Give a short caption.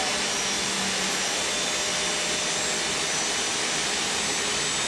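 General Electric T64 turboshaft engine running steadily in a boat: a loud rushing turbine whine with several high-pitched tones that creep slowly higher.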